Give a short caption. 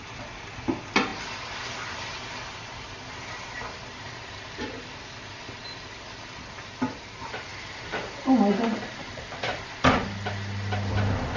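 Cutlets and mushrooms sizzling in frying pans, with a spatula tapping and scraping in the pan as the mushrooms are stirred.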